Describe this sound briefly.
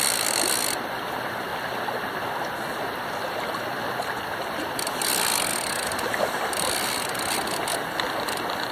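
Steady rushing hiss of flowing river water.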